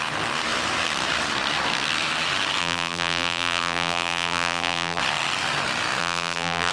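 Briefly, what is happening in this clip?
Racing quad (ATV) engines revving hard on a steep muddy hill climb, the engine pitch rising and falling continuously as the riders work the throttle.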